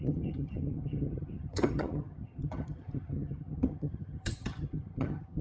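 A run of sharp clicks and clacks from a hand cable cutter and stiff red cable being handled, the cutter's jaws opened and set on the wire, over low handling rumble.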